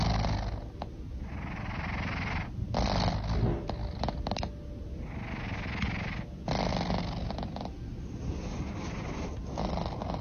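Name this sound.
cat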